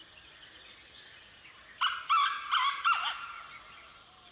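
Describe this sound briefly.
Birds calling.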